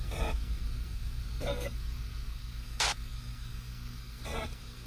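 Trailer soundtrack intro: a deep, steady low rumble slowly fading after a boom, with four short soft noise hits spaced over a second apart, the third one sharper.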